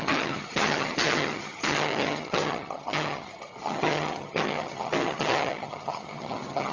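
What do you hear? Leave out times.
Large hailstones pelting down in a heavy hailstorm: a dense, irregular barrage of thuds and cracks over the hiss of heavy rain.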